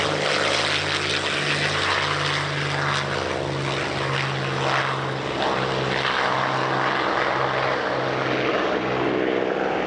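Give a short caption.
Several P-51 Mustangs' Packard Merlin V-12 engines running steadily as the fighters taxi. It is a continuous deep propeller-engine drone that swells and eases slightly as the aircraft pass.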